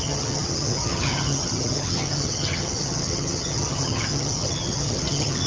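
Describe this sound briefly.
A steady, high insect drone with a low background rumble and a few faint, scattered clicks.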